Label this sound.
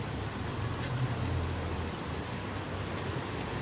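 boat engine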